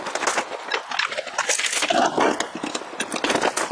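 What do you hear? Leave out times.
Trolley jacks being set up and pumped to lift the rear of the car: a run of metal clanks and clicks.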